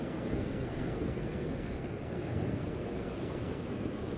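Steady wash of sea waves on the shore, with wind rumbling on the microphone.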